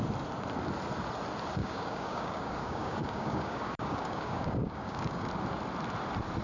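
Gusty storm wind buffeting the microphone: irregular low thumps over a steady rushing noise, with a brief dropout a little past the middle.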